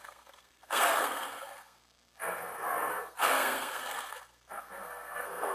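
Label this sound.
jaguar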